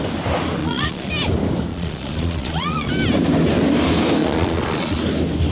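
Wind on the microphone and the hiss of snowboards sliding over snow, swelling about four seconds in, with two short high calls that rise and fall, about one and three seconds in.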